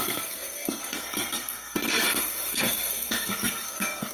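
Popcorn popping in a covered metal pot: irregular sharp pops several times a second as kernels burst and hit the lid, over a faint hiss of hot oil, with a louder burst about two seconds in.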